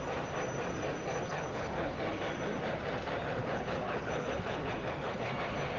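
HO scale model steam locomotive with a DCC sound decoder, its chuffing and running sounds playing as it moves slowly along the track, heard over the steady background noise of an exhibition hall.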